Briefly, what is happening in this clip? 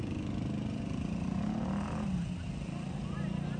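An engine running steadily close by, a loud low hum that wavers a little in pitch.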